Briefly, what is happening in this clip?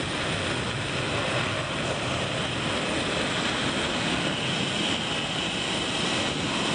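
Loud, steady jet-engine noise from a Boeing 737 at takeoff thrust.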